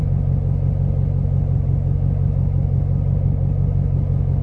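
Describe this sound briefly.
1995 Corvette's LT1 V8 idling steadily through Magnaflow mufflers with the resonator deleted (X-pipe), a deep exhaust note heard from behind the car.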